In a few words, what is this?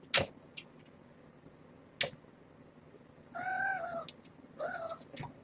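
cat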